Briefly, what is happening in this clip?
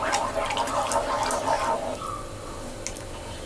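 A spatula stirring and mashing a thin milk-and-flour mixture in a steel pan, wet squelching and lapping.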